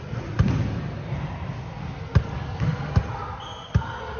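A basketball bounces on a court floor in several sharp, irregularly spaced thuds over background chatter. A short high squeak comes about three and a half seconds in.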